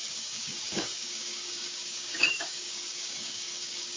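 Beef tips sizzling steadily in hot vegetable oil in a skillet as they brown. Two short knocks sound, about a second and about two and a half seconds in.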